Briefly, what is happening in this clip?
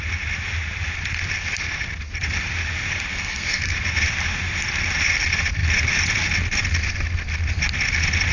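Snowboard scraping and carving over packed snow.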